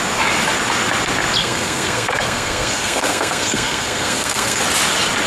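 A steady high insect drone, with scattered snaps and rustles of twigs and leaves as a person pushes through undergrowth with an armful of cut bamboo poles.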